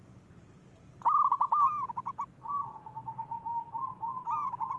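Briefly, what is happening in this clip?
Zebra dove (perkutut) cooing.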